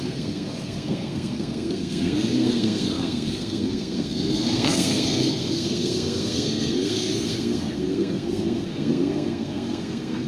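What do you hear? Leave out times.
Autocross race cars' engines revving on a dirt track, their pitch rising and falling again and again as the drivers accelerate and lift off.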